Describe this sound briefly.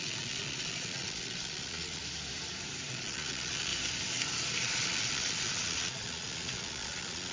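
Meat frying in a hot pan on a gas stove: steady sizzling over a low rumble, stepping louder and softer a few times.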